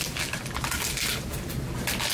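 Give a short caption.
Crinkling and rustling from a basketball card pack and its cards being handled, in several short bursts.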